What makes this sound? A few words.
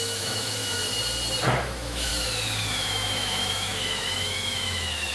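motor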